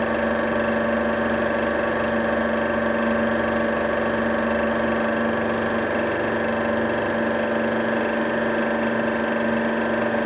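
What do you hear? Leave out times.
Home-movie film projector running: a steady motor hum with a fast, even mechanical chatter of the film transport that does not change.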